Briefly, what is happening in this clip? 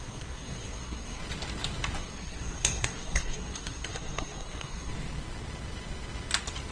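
Computer keyboard being typed on: light, irregular keystrokes spread out with uneven pauses between them.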